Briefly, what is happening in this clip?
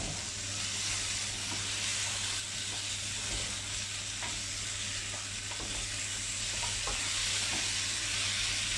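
Diced courgettes and garlic sizzling steadily in a frying pan, with the light knocks and scrapes of a wooden spoon stirring them.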